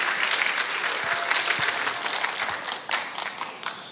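Audience applauding in a theatre, the clapping dying away over the last second or so.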